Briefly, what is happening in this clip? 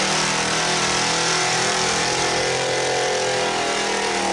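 Small-block gasoline V8 of a 1970s Ford pickup pulling truck, running hard at high revs under full load as it drags a weight-transfer sled.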